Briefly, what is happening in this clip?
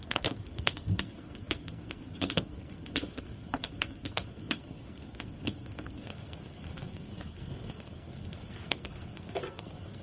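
Freshly lit wood campfire of dry twigs and split pine crackling and popping, with irregular sharp snaps over a low hiss.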